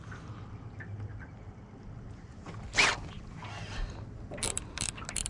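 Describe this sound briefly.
Fishing reel working while a hooked bass is played.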